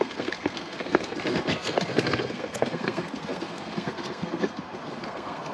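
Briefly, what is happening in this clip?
A heavily loaded Gorilla garden dump cart being pulled over rough dirt ground, giving irregular rattling and knocking from the wheels and load, along with footsteps.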